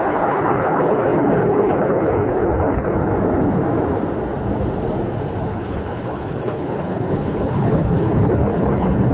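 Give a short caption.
Dassault Rafale's twin jet engines running loud as the fighter passes overhead.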